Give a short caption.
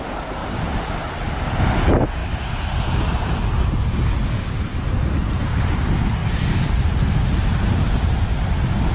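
Small ocean waves breaking and washing up on a sandy shore.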